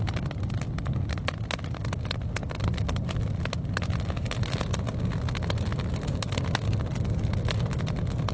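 Fire crackling with many irregular sharp pops, over a steady low rumble, as it heats a clay-sealed drum in a juniper-oil kiln.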